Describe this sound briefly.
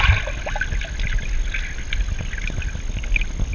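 Underwater sound through a GoPro's waterproof housing during a scuba dive: a steady muffled low rumble with scattered clicks and knocks.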